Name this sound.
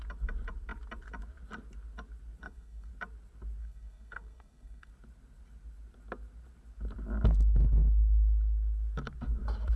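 wind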